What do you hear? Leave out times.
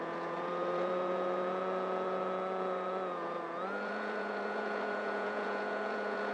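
Electric motor and propeller of a Fowl Flyer RC plane, picked up by a camera riding on the plane, running with a steady whine whose pitch follows the throttle.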